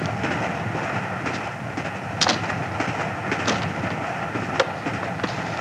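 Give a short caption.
Steady rumble of a moving passenger train heard from inside the carriage, with a few short sharp knocks and clicks now and then.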